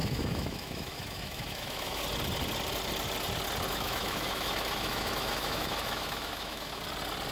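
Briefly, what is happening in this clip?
Heavy diesel truck engine, a Scania R450, idling steadily.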